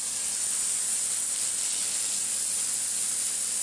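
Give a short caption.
Kärcher K3.550 pressure washer firing its rotating 'dirt blaster' jet onto concrete patio slabs: a steady hiss of high-pressure water spraying on stone as the grime is blasted off.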